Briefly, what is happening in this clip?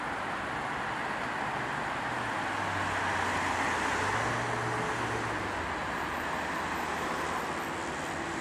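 Steady city road traffic: cars passing on a multi-lane road, with tyre and engine noise.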